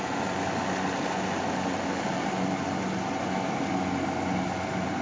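Kubota DC70 rice combine harvester running steadily as it cuts rice: its diesel engine and harvesting machinery humming at a constant pitch.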